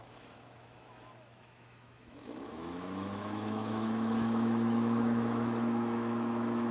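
Corded electric lawn mower's motor starting about two and a half seconds in, its hum rising in pitch as it spins up and then running steadily.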